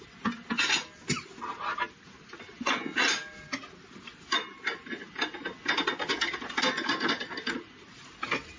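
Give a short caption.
Light metal clinks and knocks of a blade being fitted and set on a table saw's arbor.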